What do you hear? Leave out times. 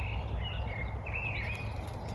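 Wild birds singing and calling, an unbroken stream of short chirps and warbling phrases from several birds, over a steady low hum.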